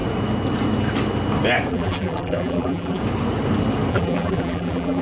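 Aquarium water churning and lapping under strong circulation-pump flow in surge mode, with a low steady hum beneath it. A few short clicks and small splashes near the start as a plastic egg crate rack is handled in the water.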